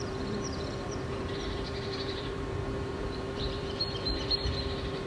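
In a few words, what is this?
bird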